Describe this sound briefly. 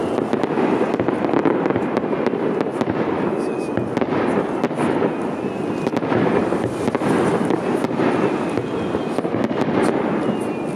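Fireworks display: aerial shells bursting in a rapid, continuous series of sharp bangs over a steady rumble.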